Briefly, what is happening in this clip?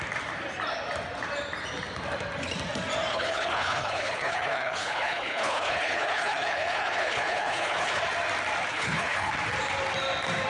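Basketball game in a large, echoing gymnasium: the ball bouncing on the court amid a steady din of indistinct voices from players and spectators.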